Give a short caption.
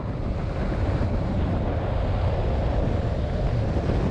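Wind rushing over the microphone and longboard wheels rolling fast on asphalt.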